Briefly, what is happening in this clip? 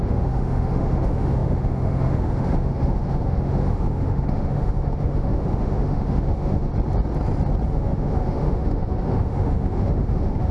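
Honda CMX250C Rebel's air-cooled parallel-twin engine running steadily under way, with wind noise on the microphone.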